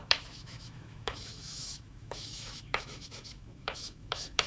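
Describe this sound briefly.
Chalk writing on a blackboard: a quick run of sharp taps and short scratches as letters are written.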